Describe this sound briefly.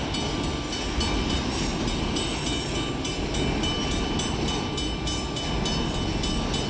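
Freight train of auto rack cars rolling steadily through a grade crossing, a continuous rumble of steel wheels on the rails. The crossing bell keeps ringing through the passage.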